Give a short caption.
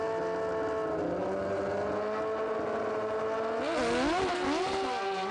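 Two drag-racing superbikes idling at the line.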